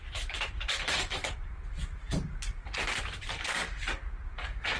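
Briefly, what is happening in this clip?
Foil trading-card pack wrapper crinkling and tearing in gloved hands, in irregular crackly bursts.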